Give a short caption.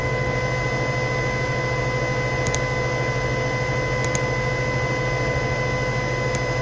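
Steady electrical hum and whine at several even pitches, with a handful of faint clicks.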